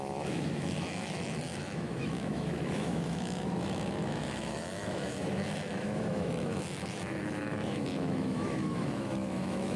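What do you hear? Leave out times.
Minimoto dirt-bike engines revving up and down as the bikes ride a dirt track, several engine notes overlapping and rising and falling in pitch.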